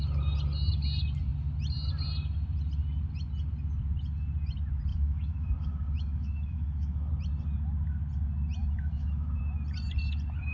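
Small birds chirping: short high notes repeated in quick clusters, sparser in the middle, over a steady low rumble.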